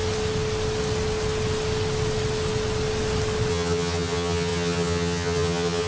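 A recording of steady rain, an even hiss, with a steady 432 Hz isochronic tone held underneath it.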